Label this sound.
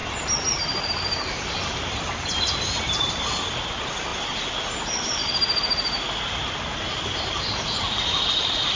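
bird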